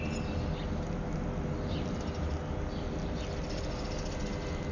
Platania, Crete, from the roof of abandoned house
standing on a roof of abandoned house and listening to soundscape